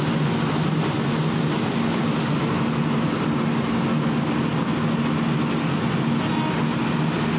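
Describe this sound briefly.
Electric-hauled express passenger train running through the station below, a steady, unbroken rumble of coaches on the rails with a low, even hum under it.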